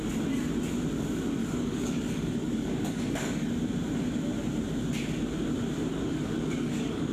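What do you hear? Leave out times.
Steady loud roar of high-pressure wok burners and the kitchen exhaust hood, with a few sharp metal clanks of a utensil against a wok.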